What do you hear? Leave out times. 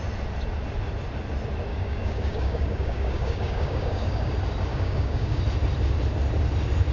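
Intermodal freight train rolling by on the BNSF main line.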